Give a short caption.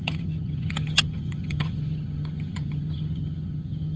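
Screwdriver turning a drain screw into a Harley Ironhead's chrome primary cover.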